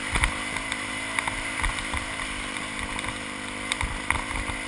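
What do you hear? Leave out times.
2001 Yamaha YZ426F four-stroke single-cylinder dirt bike engine running at a fairly steady throttle, heard through a helmet-mounted camera.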